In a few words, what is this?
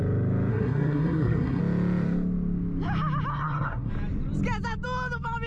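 car engine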